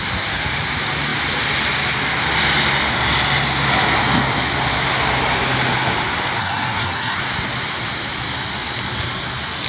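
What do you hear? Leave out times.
Steady outdoor background noise.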